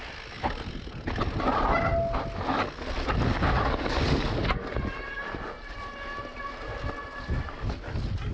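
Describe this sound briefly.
A mountain bike ridden fast over rough grassy singletrack, heard from a bike-mounted action camera. Wind buffets the microphone, with knocks and rattles from the bumps, and there are stretches of a steady buzz from the rear freehub while coasting.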